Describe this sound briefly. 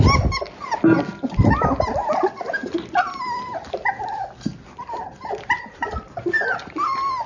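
A litter of 23-day-old Dalmatian puppies whining and squeaking continuously while they feed from a shared bowl.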